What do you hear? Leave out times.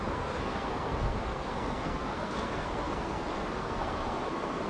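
Steady rushing of a tailwater river's flowing water, with a few low rumbles from wind on the microphone.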